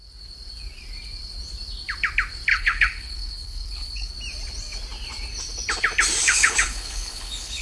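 Forest ambience fading in after a moment of silence: a steady high whine under birds calling, with two runs of four or five quick chirps, about two seconds in and about six seconds in.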